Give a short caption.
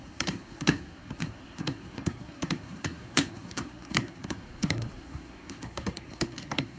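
A cat's claws scratching the corrugated cardboard of a Necoichi scratcher bowl.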